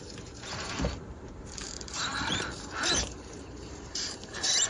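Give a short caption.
Axial Wraith RC rock crawler picking its way over wooden blocks: quiet, irregular squeaks, scrapes and knocks of its tyres and drivetrain on the wood.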